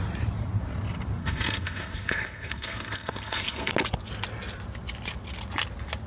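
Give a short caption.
Keys jangling and scattered clicks and knocks as the Jeep is entered.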